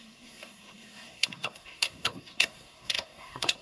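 Steel ring spanner clinking against the top nut of a motorcycle front fork as it is fitted and worked: a run of sharp, irregular metal clicks that starts about one and a half seconds in.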